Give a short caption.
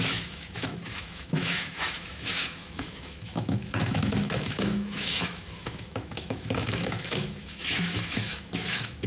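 Rubber-gloved hands squeezing and crumbling a dry, crumbly paste and rubbing it over a stainless steel sink, giving a dense, irregular crunching and crackling.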